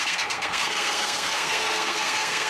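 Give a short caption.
Steam traction engine running under belt load, its exhaust beating in a fast steady rhythm.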